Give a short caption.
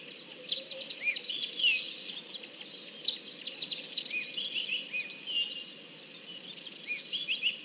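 Wild songbirds chirping and calling together, a dense run of short high chirps and quick rising and falling whistles that overlap throughout, over a steady background hiss.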